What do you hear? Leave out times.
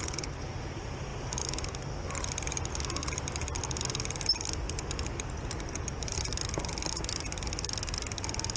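Fishing reel clicking fast in short bursts.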